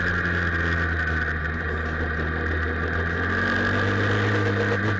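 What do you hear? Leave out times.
Pit bike engine heard from onboard under hard acceleration.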